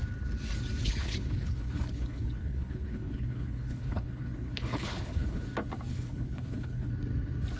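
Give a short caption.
Shallow muddy water sloshing and splashing now and then as hands grope through a ditch bed.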